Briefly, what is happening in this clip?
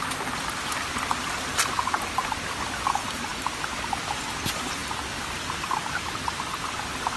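Shallow stream water trickling over flat rock slabs, a steady babble with a few small ticks.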